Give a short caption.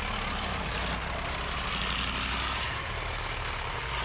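Tracked armoured vehicle driving past at close range, its engine running steadily with a strong low hum.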